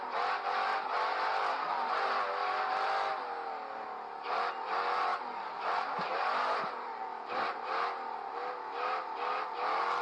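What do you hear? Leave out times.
Ultra4 race car engine revving up and falling back over and over as the car accelerates and lifts off around the course, with frequent short knocks.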